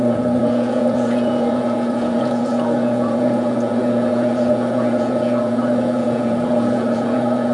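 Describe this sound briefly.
Electric pottery wheel running with a steady motor hum, while hands shape a wet clay vase on the spinning wheel head.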